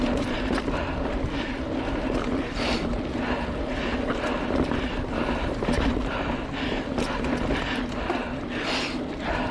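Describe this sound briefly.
Mountain bike riding along a dirt trail: a steady rumble of tyres and riding noise, with frequent rattles and knocks as the bike goes over bumps.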